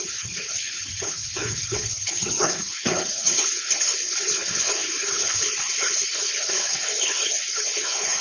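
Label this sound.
frying food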